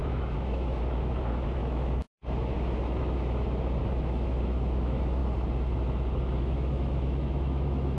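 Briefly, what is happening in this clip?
Small fishing boat's engine running steadily under way, a deep even drone.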